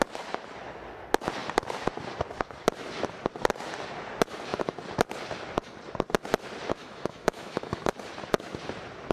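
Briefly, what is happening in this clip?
Consumer-category (F2) firework batteries firing in quick succession: a continuous stream of sharp bangs from shots launching and bursting.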